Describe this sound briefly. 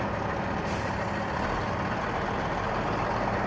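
Heavy truck engine running steadily.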